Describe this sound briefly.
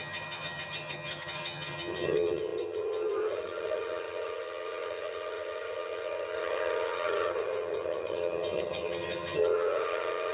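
Logging three-chime steam whistle on a 4-4-0 steam locomotive blowing long, long, short, long, the grade-crossing signal. Each blast slides up in pitch as it opens and sags as it closes, over the steady hiss and running noise of the approaching engine.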